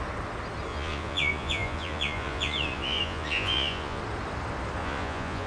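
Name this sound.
bird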